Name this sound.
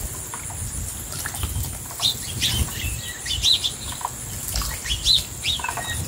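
sparrow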